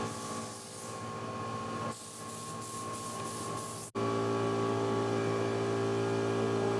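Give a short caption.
A power tool running steadily with a machine whine made of several fixed tones.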